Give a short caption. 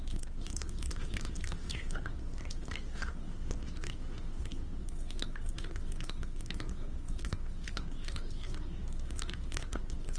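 Close-miked wet mouth sounds: lips and tongue licking and smacking on fingers in ASMR spit painting, a dense, irregular run of small sticky clicks.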